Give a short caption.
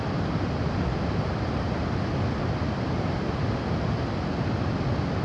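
Steady rushing of muddy floodwater flowing through a shallow river, with wind buffeting the microphone.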